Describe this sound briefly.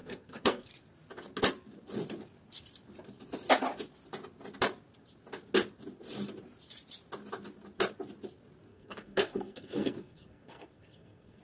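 Plastic DIN-rail terminal blocks being snapped onto and slid along metal DIN rails by hand: irregular sharp plastic clicks and short scrapes, spread through the whole stretch.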